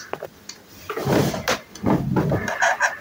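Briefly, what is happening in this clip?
Plastic toy-train parts being handled and fitted by hand: light clicks and scrapes.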